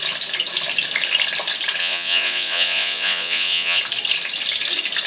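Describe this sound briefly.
Food frying in hot oil in a pot on a gas stove: a steady sizzle full of fine crackles.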